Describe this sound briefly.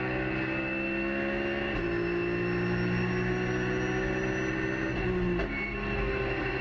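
Race car's engine heard from inside the cockpit, revving up through the gears and dropping back on braking and downshifts again and again, with a steady high whine over it.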